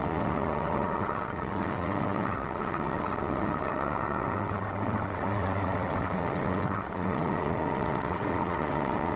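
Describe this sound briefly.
Motorcycle engines running together, several engine notes overlapping and drifting up and down in pitch.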